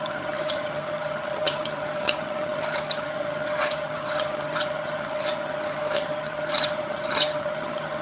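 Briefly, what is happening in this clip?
Whittling knife slicing shavings from a wood block.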